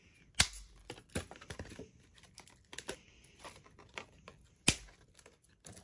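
Thin acrylic sheet clicking and snapping as it is bent to pop cut-out blanks free, with smaller ticks and light plastic rustling between. Two sharp snaps stand out, one about half a second in and one near the end.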